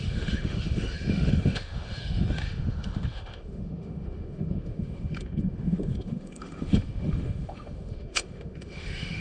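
Sea water sloshing around a camera held low near the surface, with wind rumbling on the microphone, and a few sharp clicks from handling the spinning rod and reel.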